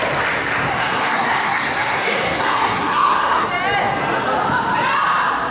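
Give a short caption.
Basketball game in a gymnasium: a ball bouncing on the court amid a constant hubbub of players' and spectators' voices, echoing in the large hall.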